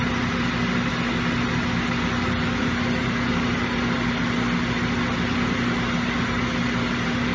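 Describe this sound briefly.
Steady background hum over a constant hiss, unchanging throughout: room noise with no distinct event.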